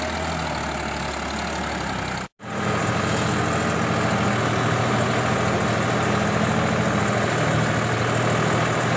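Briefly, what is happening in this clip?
Deutz-Fahr tractor's diesel engine running steadily while pulling a rotary tiller through a flooded paddy field.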